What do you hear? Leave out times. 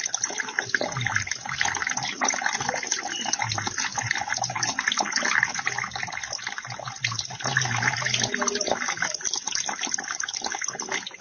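A steady stream of water pouring from a small pump's outlet tube and splashing into a muddy puddle.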